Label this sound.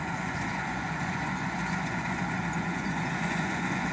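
combine harvester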